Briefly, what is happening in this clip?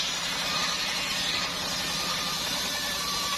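Homemade circular saw bench running steadily, its large blade ripping a wooden board lengthwise, with the steady drone of the machine that drives it.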